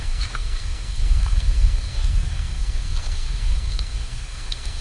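Steady wind rumble on the microphone, with light lapping and small splashes of lake water at the side of an inflatable boat.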